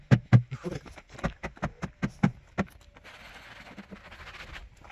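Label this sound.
rag wiping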